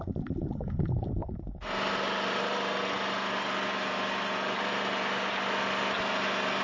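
A low, uneven rumble for about two seconds, then an abrupt change to a boat's engine running steadily: a constant low hum under an even rushing noise of wind and water on the open deck.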